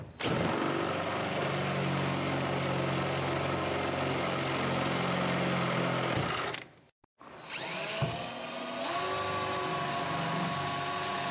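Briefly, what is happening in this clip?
Cordless drill boring holes through a pickup truck's bed cargo rail. The drill whines steadily in five separate runs, stopping and starting between them; the three longer runs are loud and the last changes speed.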